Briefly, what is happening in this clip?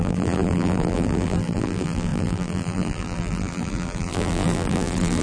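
Vehicle engine running steadily with wind noise on the microphone.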